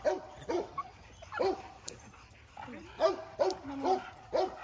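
Pit bulls barking: about ten short barks in quick runs of two or three.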